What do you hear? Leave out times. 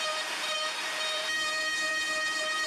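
Bosch plunge router running with a steady high whine of several tones, its bit cutting out damaged particle board.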